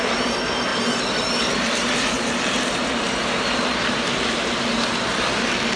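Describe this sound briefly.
Many NASCAR Cup stock cars' V8 engines running at low pit-road speed, a loud, steady drone that holds one pitch.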